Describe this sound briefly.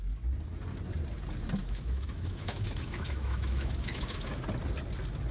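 Car pushing off-road through brush, heard from inside the cabin: a low engine and road rumble.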